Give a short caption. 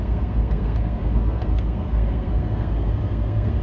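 A city bus in motion, with a steady low rumble of engine and road and light, irregular rattling clicks.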